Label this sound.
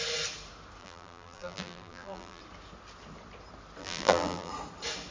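engine cranking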